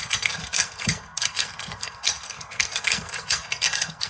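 Plastic 3x3 Rubik's cube being scrambled by hand: quick, irregular clicking and clacking as its layers are twisted, several turns a second, with one sharper click about three and a half seconds in.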